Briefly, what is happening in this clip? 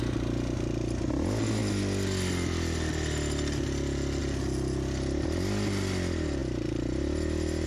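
Quad bike (ATV) engine under way on a dirt track, revving up and dropping back again and again as the rider accelerates and eases off.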